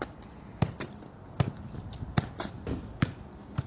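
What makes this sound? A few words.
thud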